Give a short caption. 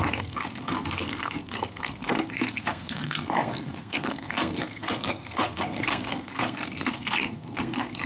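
Close-miked chewing of a mouthful of rolled-up whole combination pizza: a dense, irregular run of small clicks and smacks from the mouth.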